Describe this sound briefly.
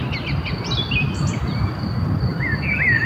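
Small birds chirping and calling on and off, faint, over a steady high thin trill and a low background rumble.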